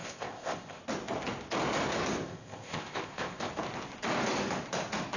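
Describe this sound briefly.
Irregular knocks, taps and thumps of hands and dough pieces on a stainless steel work table and sheet-metal baking trays as bread dough is divided and set out on the trays.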